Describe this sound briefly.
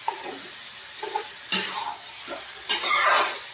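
A steel ladle stirring and scraping chicken curry around a metal kadai, in irregular clusters of strokes with a few sharp clinks of metal on metal. Under it the thick masala gravy sizzles faintly as it fries.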